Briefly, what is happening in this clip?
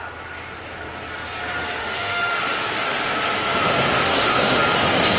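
KiwiRail train approaching, its noise growing steadily louder.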